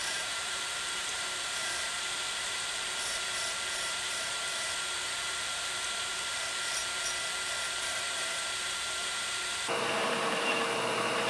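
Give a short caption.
Belt grinder running with a steel part pressed against the abrasive belt at the contact wheel, grinding it steadily and throwing sparks.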